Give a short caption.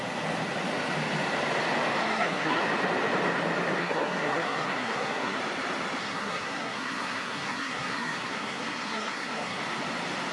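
Freight train passing close behind a Bombardier TRAXX electric locomotive.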